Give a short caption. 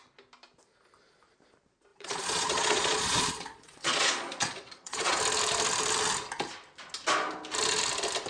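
Half-ton manual chain hoist being hauled hand over hand under the load of a roughly 650 lb milling machine.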